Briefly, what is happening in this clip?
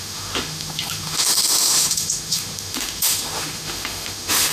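Close-miked eating of a whole shell-on shrimp: many small crackling clicks from biting and chewing the shell.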